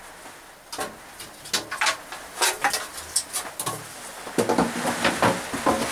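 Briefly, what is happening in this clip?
Two old toolbox drawers being slid into the shelves of a plywood cupboard: a run of scrapes and sharp knocks.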